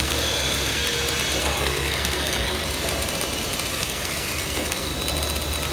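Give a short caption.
Flux-cored arc welding at about 24 volts and 200 amps.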